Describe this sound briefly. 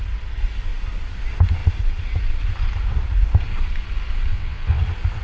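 Steady low rumble of a vehicle rolling along a street, with a handful of short sharp knocks.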